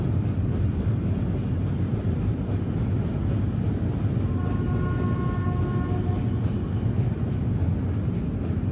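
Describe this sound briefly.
Freight wagons rolling past on the rails behind the locomotives: a steady low rumble of wheels on track.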